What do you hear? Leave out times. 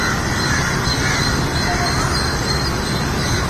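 Birds calling, with crow-like caws, over a steady low hum of city traffic.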